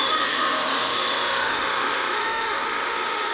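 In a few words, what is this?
RC boat motor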